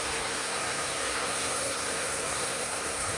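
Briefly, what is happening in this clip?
Multi-head vertical band-saw sawmill line running steadily, blades and carriage feed rollers going as timber is fed through, with a steady hum.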